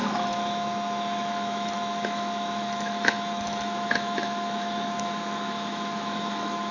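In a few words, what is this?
servo motor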